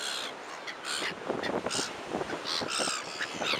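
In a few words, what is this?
gull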